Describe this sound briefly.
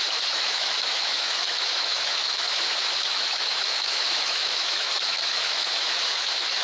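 Shallow rocky trout stream running, a steady rushing hiss of water.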